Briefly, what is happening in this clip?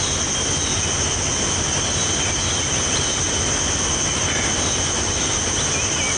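Steady chorus of insects buzzing in several continuous high tones over a low background hiss, with a few faint bird chirps.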